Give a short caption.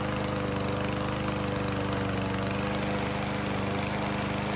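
Kohler single-cylinder engine on a Toro Recycler lawn mower catching off the pull cord, running steadily at constant speed.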